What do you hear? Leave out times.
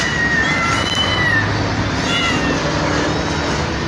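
Several kittens mewing over and over, short high-pitched calls that overlap one another, with a steady low hum underneath.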